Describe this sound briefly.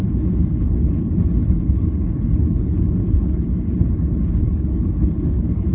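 Boeing 737-800 heard from inside the passenger cabin: a steady, even low rumble of engines and airflow with a faint steady whine above it.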